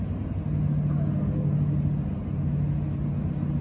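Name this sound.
engine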